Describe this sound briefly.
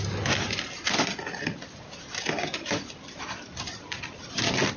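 Sheet of 200-mesh red copper wire mesh rustling and crackling as a gloved hand handles and flexes it: scattered crackles.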